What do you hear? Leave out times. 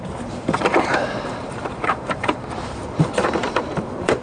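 Cover panels being fitted back onto a Bobcat skid steer's HVAC housing under the cab.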